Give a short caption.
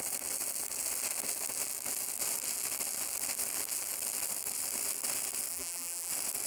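Stick-welding arc of a 1/8-inch 7018 electrode at 100 amps, crackling steadily as cap-pass beads are run on carbon steel pipe.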